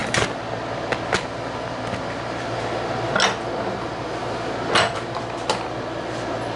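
Arbor press and aluminium pulley being worked as steel pins are pressed in: a handful of short, sharp metal clicks and knocks, spaced irregularly, over a steady low hum.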